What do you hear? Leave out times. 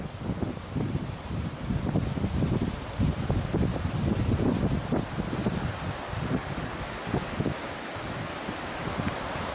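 Wind buffeting the camera microphone in uneven gusts over a steady rushing hiss.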